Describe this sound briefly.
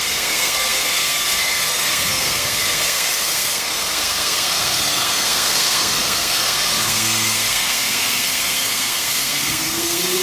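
Traction elevator car travelling in its shaft: a steady rushing hiss of ride and air noise.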